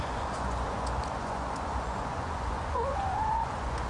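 Domestic hens in a pen, one giving a single short call about three seconds in that dips and then holds a level note, with a few faint clicks earlier over a low steady rumble.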